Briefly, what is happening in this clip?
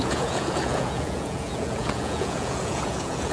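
Steady wind rumbling on the microphone, mixed with the wash of the sea against the rocky shore, with a few faint clicks.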